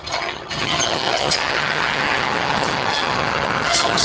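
Road traffic passing close by: from about a second in, a steady rush of tyres and engine rumble swells as a vehicle goes past, with a few light clicks on top.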